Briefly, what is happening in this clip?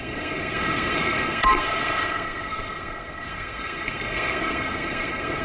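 Sea surf breaking and washing up the beach, a steady rush of waves.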